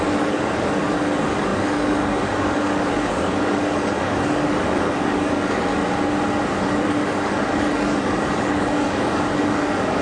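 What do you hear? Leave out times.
Steady mechanical hum and whir of running machinery, with one constant low drone, from a CNC gear hobbing machine and its electrical cabinet.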